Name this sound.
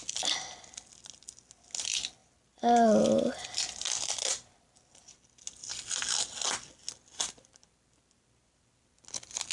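tape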